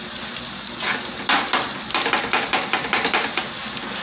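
A metal spoon stirs thick cooked beans in a small frying pan on the stove, scraping and tapping against the pan in a quick run of about five strokes a second for about two seconds, over a faint sizzle.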